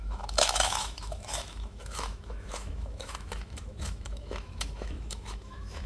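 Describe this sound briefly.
Eating panipuri at close range: utensils clinking against dishes and crisp puri shells crunching, with scattered sharp clicks, a few of them louder, over a steady low hum.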